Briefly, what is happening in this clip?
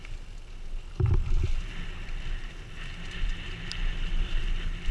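Mountain bike riding down a dirt forest trail, heard from the rider's own camera: a steady rumble of tyres and rattling bike with wind on the microphone, broken by several sharp knocks as the bike hits bumps.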